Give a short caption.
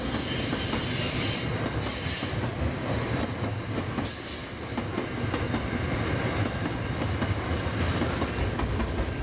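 Freight train rolling past at steady speed, its wagon wheels clattering on the rails, with brief high-pitched wheel squeals now and then.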